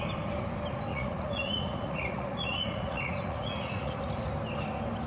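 Songbirds chirping in short repeated notes over a steady low background noise, with the faint hoofbeats of a Tennessee Walking Horse moving over grass.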